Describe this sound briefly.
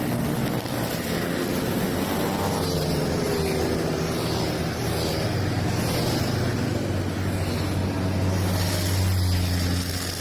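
Four-stroke brush cutter with a Honda GX engine running under throttle, its nylon trimmer line cutting short grass. The engine pitch rises and falls several times as the throttle is eased off and opened again.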